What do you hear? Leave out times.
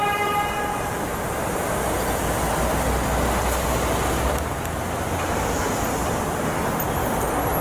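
City street traffic noise: a steady wash of passing cars and engines.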